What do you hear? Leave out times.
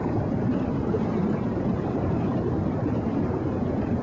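Steady low rumble of water noise with no distinct events.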